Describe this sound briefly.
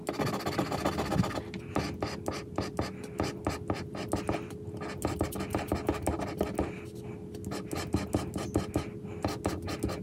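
A plastic scratcher tool scraping the latex coating off a paper lottery scratch-off ticket in quick, repeated short strokes.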